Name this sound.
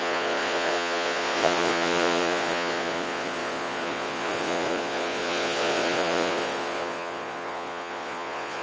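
ocean waves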